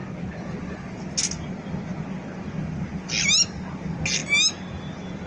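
Steady murmur of a street crowd. Over it come two short, high squeaks that rise in pitch, then a longer high squeal that steps up in pitch and holds for about a second near the end.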